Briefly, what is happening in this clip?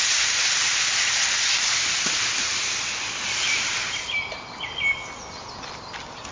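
Light clicks and taps of food being handled: pine nuts dropping into a small ceramic pot and a metal spoon working in a metal mug, with birds singing behind.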